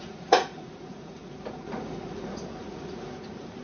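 A single sharp click about half a second in as a filled glass pint mason jar is lowered into the water-bath canner with a jar lifter, followed by faint steady noise.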